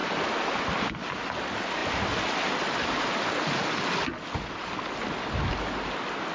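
Steady rush of moving brook water, broken by two abrupt cuts in the sound, about one and four seconds in.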